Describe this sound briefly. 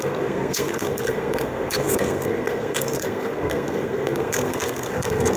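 Raw, uncooked long-grain basmati rice being chewed: a fast, irregular run of crisp crunches and cracks.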